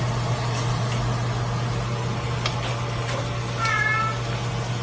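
A cat meows once, briefly, about four seconds in, over a steady low hum.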